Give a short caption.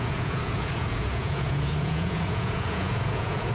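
Busy street traffic: a steady mix of motor scooter engines and truck and pickup engines passing close by, with no single vehicle standing out.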